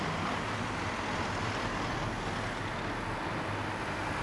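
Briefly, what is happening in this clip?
Road traffic on a city street.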